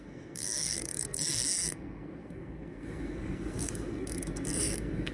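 Fishing reel's drag buzzing in two spurts as a big carp pulls line off, stopping about two seconds in; a few faint clicks follow.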